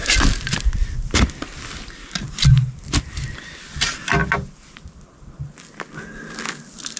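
Scattered sharp knocks and scrapes of boots and hands moving dry, stony soil, filling in a trench over a water pipe.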